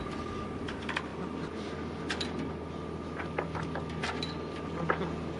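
A boat's engine runs with a steady low hum, and scattered light clicks and knocks sound on board.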